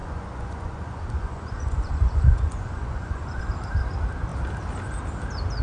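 A horse's hooves on a soft arena surface as it is led at a walk, giving dull, irregular low thuds, with a few faint bird chirps.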